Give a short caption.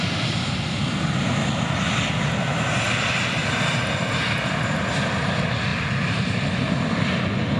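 Airliner engines on the runway.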